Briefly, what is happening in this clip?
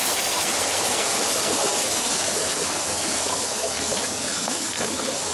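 Steady watery noise with fine crackles running through it.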